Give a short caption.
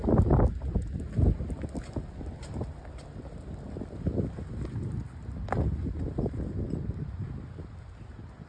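Wind buffeting the microphone in irregular low gusts, with a few short knocks mixed in.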